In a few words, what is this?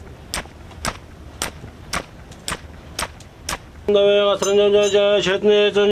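fire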